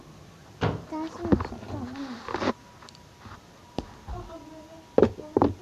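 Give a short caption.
Hollow plastic surprise eggs knocking and clattering in a plastic bowl as a hand rummages through them: a string of sharp, irregular knocks.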